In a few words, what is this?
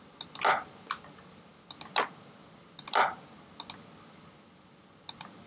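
computer mouse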